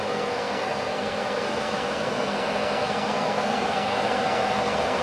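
TOS FA5V vertical milling machine's spindle running steadily at its top speed of 1400 rpm: an even hum and hiss with a faint steady whine. It runs without knocking or grinding, the sign of a spindle in good condition.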